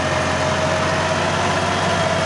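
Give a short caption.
Four-wheel farm tractor engines running steadily while towing a broken-down tractor through a muddy paddy, with a steady high whine over the engine note.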